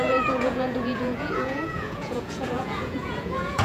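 Indistinct voices, with no clear words, mostly in the first half. A single sharp click comes just before the end.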